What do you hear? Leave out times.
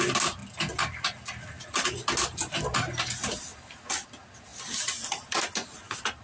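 Industrial leather sewing machine stitching through thick leather straps in short runs: a rapid clatter of needle strokes.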